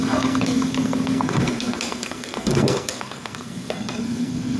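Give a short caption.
Metal spoon stirring and scraping a thick dressing in a plastic tub: a quick, irregular run of small clicks and taps, over a steady low hum.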